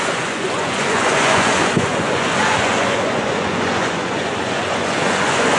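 Sea waves washing on a sandy beach, with wind buffeting the microphone: a steady rushing noise that swells and eases a little.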